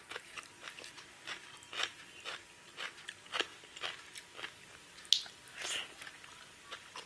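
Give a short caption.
Close-up chewing and lip-smacking of a person eating rice mixed with chicken curry by hand, a steady run of short sharp mouth clicks that thins out a couple of times.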